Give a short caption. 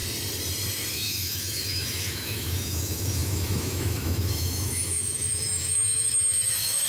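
Double-stack container train rolling past, its steel wheels squealing on the rail in several high steady tones over the rumble and clatter of the well cars. The squeal fades and swells.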